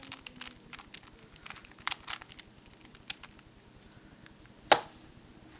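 Plastic 3x3x3 Rubik's cube layers being turned quickly by hand, a fast run of small clicks and clacks in the last turns of a solve. About five seconds in comes a single loud knock as the cube is set down on the table.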